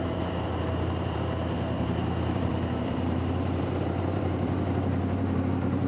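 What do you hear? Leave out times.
Diesel-electric locomotive running steadily under load as it pulls a train of LPG tank wagons.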